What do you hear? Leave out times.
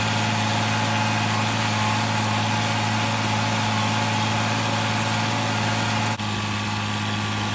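International Harvester tractor's engine running steadily under load while pulling a field cultivator, heard from the operator's seat.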